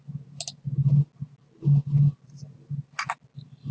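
Computer mouse button clicks: one sharp click about half a second in and a quick double click near the end, with a few soft low hum-like sounds in between.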